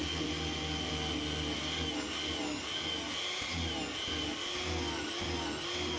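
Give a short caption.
Angle grinder with a disc hollowing out a cherry wood blank: a steady, loud motor whine whose pitch keeps dipping and recovering as the disc bites into the wood.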